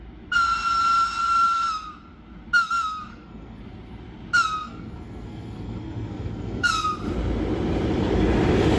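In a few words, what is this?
electric locomotive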